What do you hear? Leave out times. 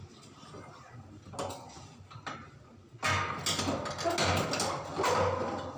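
Metal clattering and scraping as an old satellite dish and its steel mounting bracket are wrenched loose with a 10 mm spanner.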